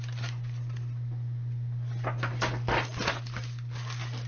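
Paper rustling as a picture book's page is turned, a cluster of short rustles about halfway through, over a steady low electrical hum.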